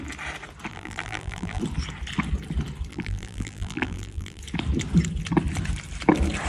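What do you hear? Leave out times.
A cat lapping milk from a bowl.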